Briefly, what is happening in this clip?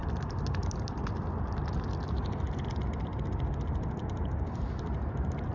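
Mute swans dabbling for seeds in shallow water: irregular soft splashes and small bill clicks over a steady low rumble.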